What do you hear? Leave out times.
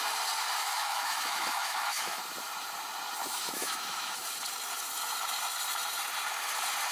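Oxy-fuel cutting torch hissing steadily as it cuts through 3/8-inch steel plate, with a few sharp pops and spits.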